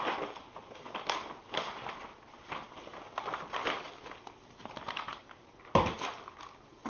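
Paper and cardboard rustling and crinkling as a poster and the packaging of a graphics card box are handled, with a sharp knock about six seconds in.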